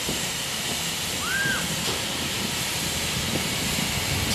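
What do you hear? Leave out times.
GWR 0-6-0 pannier tank steam locomotive 3650 moving slowly, with a steady hiss of steam that grows louder as it comes closer.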